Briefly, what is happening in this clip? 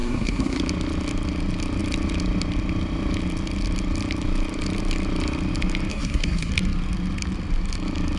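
Small motorcycle engine running at a steady cruise on a dirt road, heard from the bike itself, its note shifting a little as the speed changes, with wind noise on the microphone.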